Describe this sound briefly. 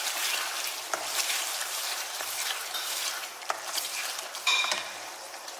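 Tomato spaghetti sauce sizzling in a nonstick frying pan as a spatula stirs it, with a few sharp taps and scrapes of the spatula against the pan.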